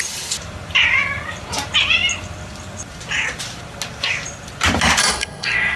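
Ginger Munchkin cat meowing over and over in short, hoarse 'gaa' calls, about one a second. A short clatter of knocks about four and a half seconds in is the loudest sound.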